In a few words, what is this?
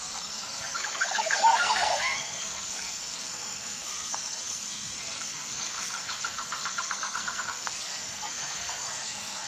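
bird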